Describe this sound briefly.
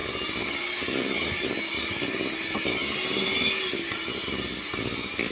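Electric hand mixer running steadily, its beaters creaming butter and sugar in a stainless steel bowl. The motor hum wavers slightly in pitch as the load changes, with frequent small knocks of the beaters against the bowl.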